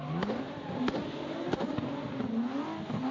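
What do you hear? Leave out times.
A car spinning donuts: its engine revs up and down over and over while the tires squeal and skid, with sharp clicks scattered through.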